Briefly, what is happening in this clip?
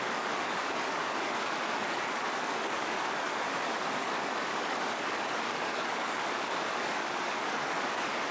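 Mountain torrent rushing and splashing over rocks in small cascades.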